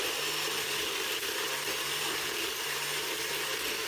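NutriBullet personal blender running, its cup held pressed down onto the motor base, blending a smoothie. The motor starts abruptly and then runs steadily.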